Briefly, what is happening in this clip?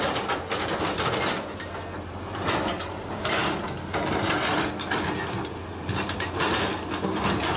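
Caterpillar hydraulic excavator digging into a rock face: the steel bucket scrapes and grinds against rock, with stones clattering and falling in irregular surges, over the steady hum of the diesel engine.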